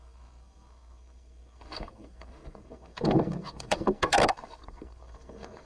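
Close rubbing against the microphone about three seconds in, followed by three sharp knocks on the hull of a small boat as someone shifts about in it, with a smaller knock a little earlier.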